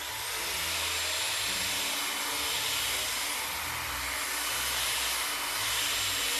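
Eureka Elevate NEC480 cordless stick vacuum running steadily as it is pushed over a hard floor: an even hiss with a faint high motor whine.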